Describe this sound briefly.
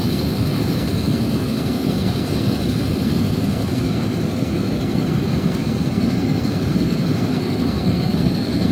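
Steady cabin noise of an Airbus A330-900neo descending on approach, heard from a window seat: an even, low roar of airflow and its Rolls-Royce Trent 7000 engines, with a faint steady high whine above it.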